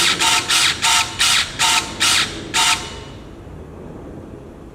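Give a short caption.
Battery-powered electric pruning shears (Anova TPB4500), their motor snapping the blade shut: two faint short beeps, one stroke.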